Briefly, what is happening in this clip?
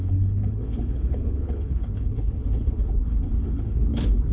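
A car's engine idles, heard from inside the cabin while the car sits stopped.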